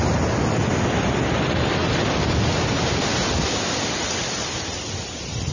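Sea surf: waves breaking and white foam rushing up the beach, a continuous rush that eases off a little toward the end.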